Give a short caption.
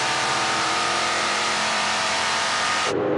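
Drag-racing cars, a 1963 Chevy II and a 1972 Dodge Challenger, running down the strip at full throttle. The engine note climbs and jumps in pitch several times through the run.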